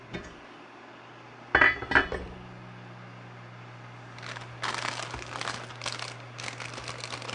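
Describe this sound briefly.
Kitchen cooking sounds over a steady low hum.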